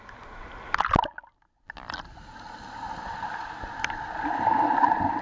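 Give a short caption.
Water heard through an underwater camera.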